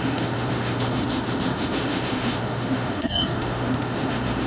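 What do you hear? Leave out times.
Small hand file rasping back and forth on the bit of a key blank in several runs of quick strokes, touching up the ward cuts so the key fits the mortise lock.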